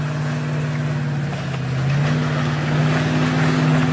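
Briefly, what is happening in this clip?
Land Rover engine and drivetrain heard from inside the cabin, crawling in low-range gearing over soft marsh ground: a low steady rumble.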